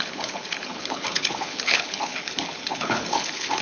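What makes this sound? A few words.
frying pan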